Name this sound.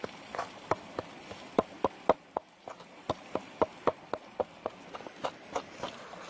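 mortar and pestle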